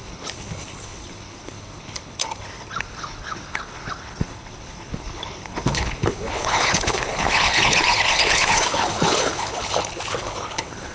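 A hooked bass splashing and thrashing at the water's surface beside the boat for about four seconds, starting about five and a half seconds in. Earlier there is a single sharp click.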